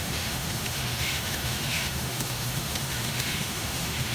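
Tomato sauce, thinned with boiling water, bubbling at a steady boil in a stainless steel pot: an even watery hiss.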